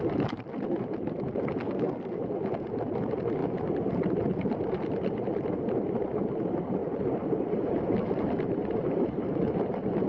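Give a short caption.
Wind rushing over the microphone and water rushing past the hulls of a Hobie Tiger catamaran sailing fast in strong wind.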